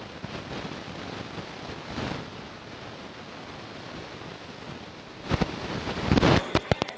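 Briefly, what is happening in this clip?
Steady background hubbub of a busy shopping mall heard through a phone microphone, with an occasional click.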